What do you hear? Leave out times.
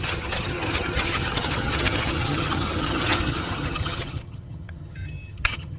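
Scale RC truck with a 550 brushed electric motor running in high gear over loose lava rock.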